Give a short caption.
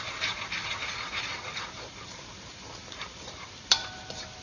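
A utensil stirring and scraping minced garlic frying in oil in a stainless steel wok, in quick repeated strokes over a light sizzle; the garlic is stirred constantly so it browns evenly without burning.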